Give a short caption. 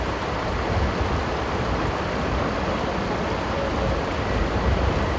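Shallow river rushing steadily, a constant wash of flowing water over stones and debris.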